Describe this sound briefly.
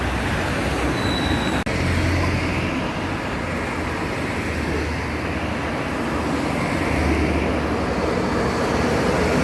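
City bus diesel engines running and pulling away amid street traffic.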